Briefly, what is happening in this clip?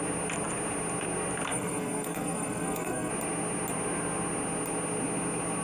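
Computer mouse clicking: about ten sharp, scattered clicks over a steady background hiss and a constant faint high whine.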